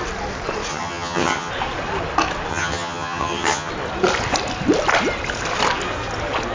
Novigrad, Croatia - three round and two square holes
sounds of sea and night walkers